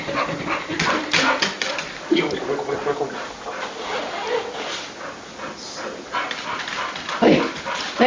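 Chow Chow dog giving two short, loud barks about a second apart near the end, each falling in pitch, after quieter scattered sounds.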